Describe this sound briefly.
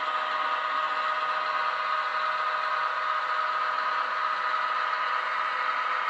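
HO-scale model SW1500 switcher's Tsunami sound decoder playing a steady diesel engine sound through the locomotive's small speaker, thin and without bass, along with the rattle of the model running on the track.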